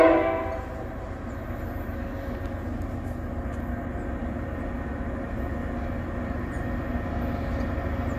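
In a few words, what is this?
freight train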